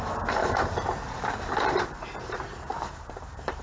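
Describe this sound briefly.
Irregular knocks, clicks and rustles of hands handling tools and parts.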